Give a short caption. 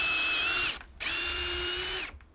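Cordless drill boring holes through wooden battens.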